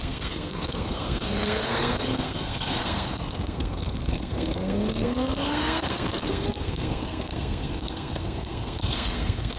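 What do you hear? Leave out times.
Wind and road noise from a moving bicycle, with frequent rattling clicks from the bike.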